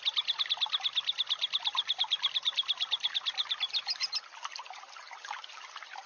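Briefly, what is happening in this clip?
Lovebird giving its long chattering 'ngekek' trill, a fast rattle of high, rapidly repeated notes.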